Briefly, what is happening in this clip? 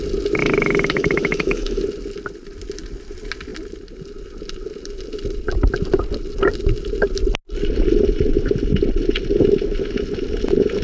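Muffled underwater sound from a camera in the sea.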